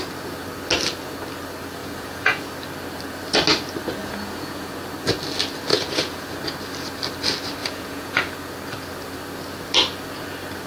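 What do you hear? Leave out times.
Kitchen knife slicing a green chili into rounds on a wooden cutting board.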